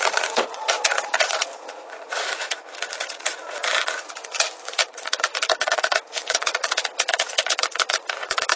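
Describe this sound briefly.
Aviation tin snips cutting galvanized welded wire mesh: a long series of short, sharp snips and clicks as each wire is cut, with the loose mesh rattling.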